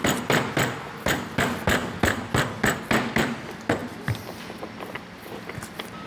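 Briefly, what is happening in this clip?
Grout float tapped quickly and repeatedly on paper-faced glass mosaic tile sheets to seat them in the thinset.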